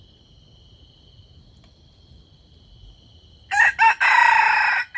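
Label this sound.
rooster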